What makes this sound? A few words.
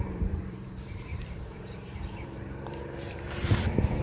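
engine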